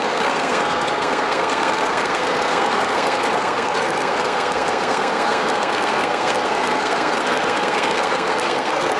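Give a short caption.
Diesel train engine running with a loud, steady drone.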